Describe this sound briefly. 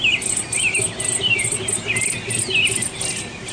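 Many small birds chirping and twittering, with stretches of a high, fast-pulsing insect trill.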